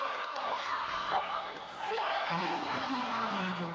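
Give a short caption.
Live basketball game sound on a hardwood court: the ball bouncing as players dribble, sneakers squeaking on the floor, and voices from players and the crowd.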